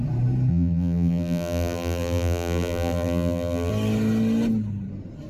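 Turbocharged Audi engine swapped into a Mazda RX-8, heard from inside the cabin, pulling under acceleration with its note rising steadily. Just under four and a half seconds in, the note drops and quietens suddenly.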